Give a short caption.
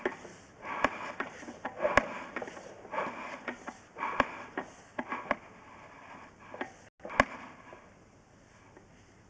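Drain camera push rod being fed by hand into a 100 mm PVC pipe.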